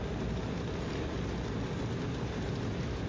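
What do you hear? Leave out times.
Steady low rumble of cabin noise inside an Embraer E190 airliner: its General Electric CF34-10E turbofan engines and the rushing airflow, heard from a window seat beside the engine.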